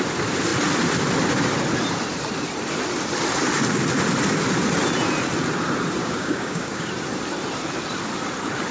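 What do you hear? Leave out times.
Surf: waves washing in one after another.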